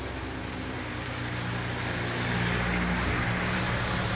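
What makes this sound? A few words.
jeepney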